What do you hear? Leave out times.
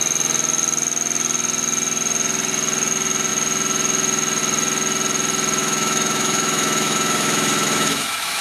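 Mini mill running an automated routine: the spindle motor hums steadily while the Arduino-driven stepper motors whine in turn as the axes and rotary table move.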